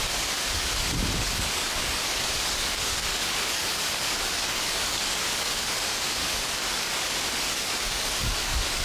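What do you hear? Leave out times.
A river spilling over a low dam and cascading across rocks, making a steady, even rush of water.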